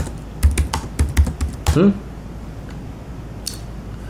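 Typing on a computer keyboard: a quick run of keystrokes over the first two seconds, then a single keystroke near the end.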